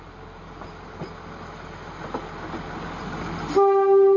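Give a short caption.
Queensland 2000 class diesel railmotors approaching and passing close by, the engine and wheels on the rails growing steadily louder.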